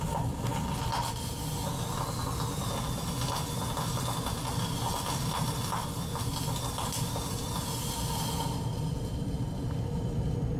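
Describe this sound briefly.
Alkali metal reacting on water in glass beakers, fizzing and sizzling with many small crackles and pops as it gives off hydrogen, over a steady fume-hood fan hum.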